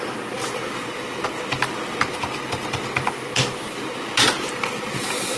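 Computer keyboard keys tapped a few at a time, with two sharper clicks a little past halfway: a password being typed in at the Windows lock screen.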